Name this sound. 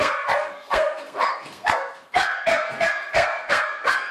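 dog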